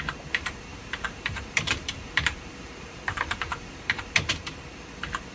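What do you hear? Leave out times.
Typing on a computer keyboard.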